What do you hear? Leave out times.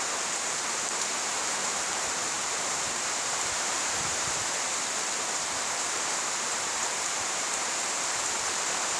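Steady rain falling, an even hiss that holds without change.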